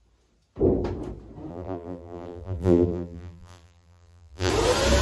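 Knocks and clattering of handling against the van's sheet-metal side wall, then about four and a half seconds in an electric nibbler starts abruptly and runs, a loud steady motor noise with a faintly rising whine.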